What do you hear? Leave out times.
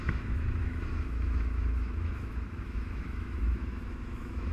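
Suzuki dual-sport motorcycle engine running at low road speed, heard from a camera mounted on the bike, its pitch drifting gently with the throttle.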